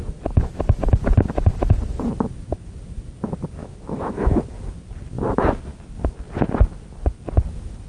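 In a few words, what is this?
handling noise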